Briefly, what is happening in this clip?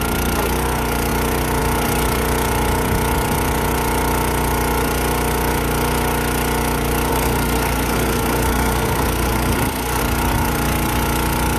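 Countyline 25-ton log splitter's small gas engine running steadily, with its pitch shifting a few times as the hydraulic ram works, while logs crack and split on the wedge.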